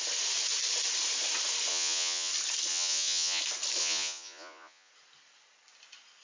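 Tap water running steadily into a sink for about five seconds, then shut off. A few faint light knocks follow as vegetables are set down on a wire mesh tray.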